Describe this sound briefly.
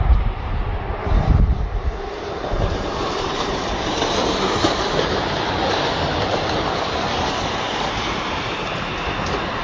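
Steady rushing rumble of passing vehicle traffic.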